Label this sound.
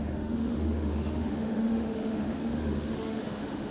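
boat engine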